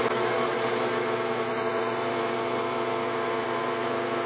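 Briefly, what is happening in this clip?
1966 LeBlond tool-and-die lathe running steadily while taking a slow finishing cut on a turned pin: a steady machine hum with several held tones.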